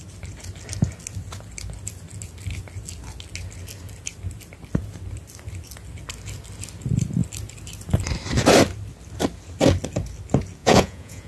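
A tabby cat chewing and tearing at a slice of pizza close to the microphone: a scatter of faint, wet clicks, then a few louder tearing bites near the end.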